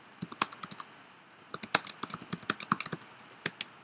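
Typing on a computer keyboard: a quick, irregular run of key clicks, with a short lull a little after the first second.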